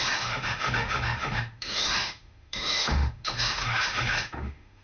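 Wire whisk scraping around a non-stick saucepan as it stirs thick matcha custard sauce, in several strokes with short pauses between them. There is a dull knock about three seconds in, and the whisking stops near the end.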